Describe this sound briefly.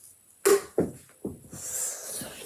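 Footsteps and thumps from a person moving close to the microphone.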